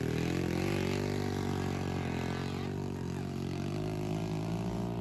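Small motocross bike engine running steadily, its pitch shifting a little as the revs rise and fall.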